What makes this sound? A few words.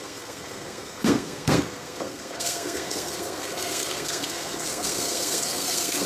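water tap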